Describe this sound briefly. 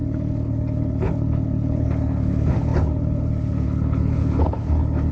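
Snowmobile engine running at a low, even speed close by.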